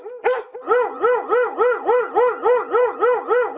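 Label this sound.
dog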